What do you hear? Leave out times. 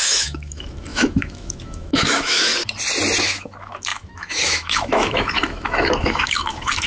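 Close-up eating sounds: noodles slurped with chopsticks and fried chicken being bitten and chewed, in irregular short bursts.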